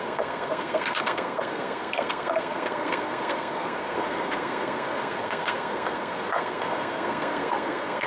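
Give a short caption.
Scattered small plastic clicks and taps from a servo-lead connector being handled and pushed into a port on a Meccano Mecca-Brain 3.0 module, over near silence.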